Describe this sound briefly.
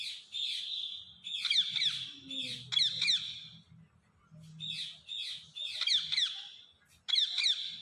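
Rose-ringed parakeet calling: runs of quick, high, shrill calls, a few of them swooping down and up in pitch, with short pauses between the runs.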